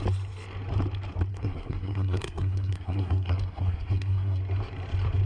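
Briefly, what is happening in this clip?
Mountain bikes riding down a dirt trail close to the microphone.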